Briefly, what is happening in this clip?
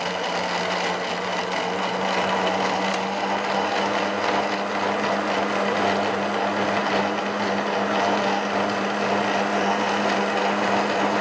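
Lion electric mixer-grinder running steadily at full speed, its motor whining and its blades churning boiled phalsa berries and water into juice in the glass jar.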